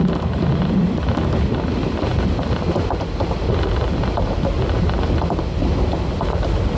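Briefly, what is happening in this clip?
Inside a diesel railcar running at speed: a steady low rumble and drone of wheels on rail, with scattered clicks and knocks from the track.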